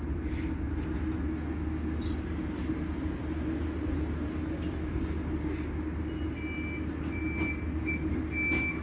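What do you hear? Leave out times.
Irizar ie tram electric bus standing at a stop, its onboard equipment giving a steady low hum.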